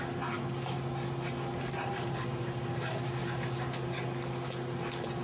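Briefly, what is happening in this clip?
Two dogs playing together: short, soft dog sounds and scuffling clicks over a steady low hum.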